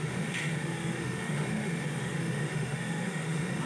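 Steady low hum with hiss, room tone, with one brief sharp click about half a second in.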